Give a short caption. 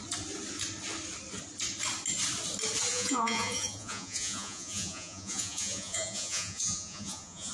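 Metal fork and spoon clicking and scraping against a ceramic dinner plate while eating, in many small irregular clicks.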